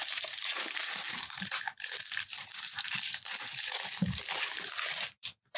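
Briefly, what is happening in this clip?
Foil wrapper of a baseball card pack being torn open and crinkled by hand.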